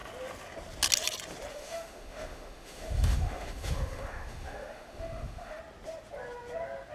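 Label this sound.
dog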